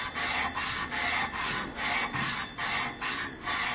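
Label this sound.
hand abrasive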